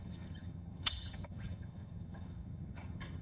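Steady low room hum with one sharp click about a second in, followed by a few faint ticks.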